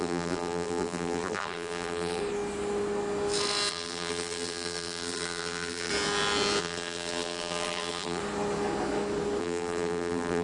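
Felder CF741sp combination machine running as a jointer with a steady hum. From about three and a half seconds to about eight seconds a thin rough-sawn board passes over the cutterhead, a bright cutting hiss over the hum, taking a light skim pass to flatten the face. Then the machine goes back to its steady hum.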